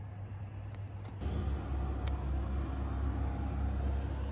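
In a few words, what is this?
traffic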